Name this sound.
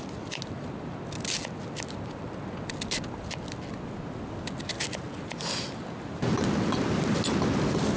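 hatchet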